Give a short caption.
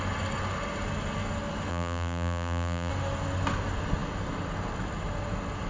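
Hydraulic excavator's diesel engine running steadily under working load while it digs, with a few faint knocks.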